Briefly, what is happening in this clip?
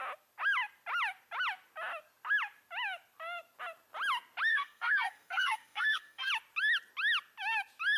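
Yorkshire terrier puppy crying.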